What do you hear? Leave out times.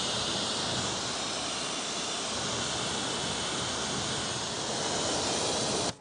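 Wheel foam fizzing on a car wheel: a steady, soft hiss, cut off briefly by a moment of silence late on.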